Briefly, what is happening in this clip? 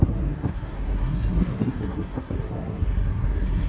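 Inside a moving car: a steady low rumble of engine and tyres on a rough road, with wind buffeting the microphone. A few thumps come through.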